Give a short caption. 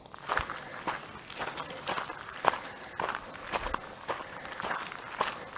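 Footsteps of a person walking at a steady pace on a dirt track covered with dead leaves, each step a short crunch.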